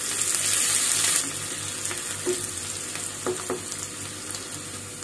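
Chopped onions sizzling in hot desi ghee, stirred with a slotted spatula that taps against the pan a few times. The sizzle softens after about a second and a half.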